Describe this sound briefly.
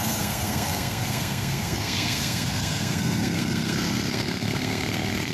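Engine of a small rail track-inspection motor car running as it approaches and passes, mixed with road traffic.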